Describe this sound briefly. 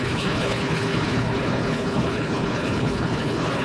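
Hose-type pet grooming dryer running steadily, blowing air through its hose onto a wet puppy's coat: a constant rush of air with a steady motor whine.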